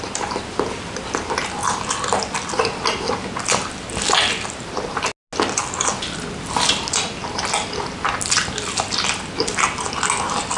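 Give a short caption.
Close-miked mukbang eating sounds: slurping spicy-broth rice vermicelli and biting and chewing large beef meatballs (bakso), with irregular wet smacks and clicks. The sound is broken by three brief dropouts.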